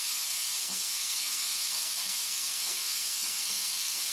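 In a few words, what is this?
steam cleaner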